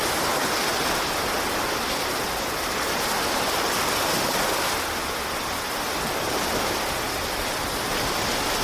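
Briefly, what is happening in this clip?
Ocean surf: waves washing in.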